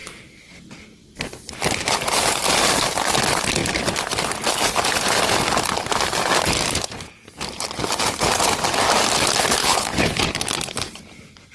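Dry, brittle dried red chili pods rustling and crackling as a hand rummages through a heap of them. There are two spells of a few seconds each, with a brief pause between.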